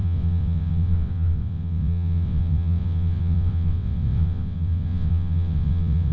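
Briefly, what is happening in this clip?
A car's engine and tyre road noise as a steady low rumble, heard from inside the cabin while driving along a paved highway.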